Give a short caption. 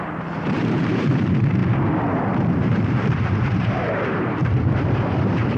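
Film battle soundtrack: a military jeep's engine running amid explosions, with a few falling whistles.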